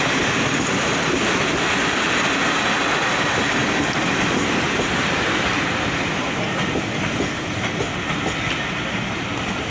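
A train of heritage passenger coaches rolling past close by, wheels clattering rhythmically over the rail joints, with short clicks and a steady rumble that slowly grows quieter as the train draws away.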